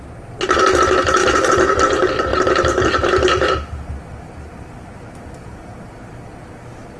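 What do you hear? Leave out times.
Two dice dropped into a clear tumbler with a ringing clink.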